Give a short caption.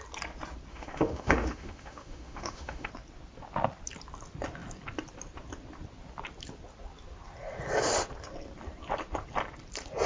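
Close-miked eating: chewing and biting spicy cream cheese fried rice and sausage.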